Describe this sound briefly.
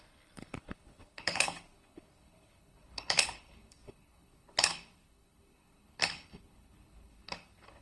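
Wooden marble-run toy clicking and clacking as its pieces and marbles are handled.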